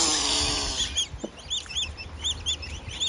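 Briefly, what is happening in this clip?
Small birds chirping and twittering, with a steady low rumble underneath.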